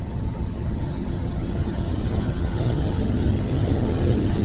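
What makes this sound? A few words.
freight train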